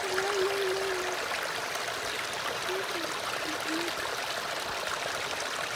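Small rocky stream running and trickling steadily over stones. A few faint wavering hums come through about half a second in and again near the middle.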